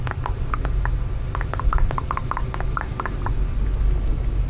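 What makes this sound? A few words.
mouth sounds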